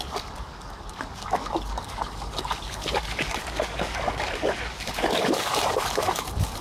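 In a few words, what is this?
dog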